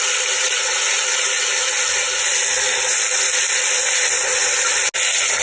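Chopped onions and ginger-garlic paste sizzling steadily in hot mustard oil in an aluminium pressure cooker, stirred with a metal spoon. The sizzle cuts out for an instant about four and a half seconds in, followed by a couple of sharp clicks of the spoon against the pot.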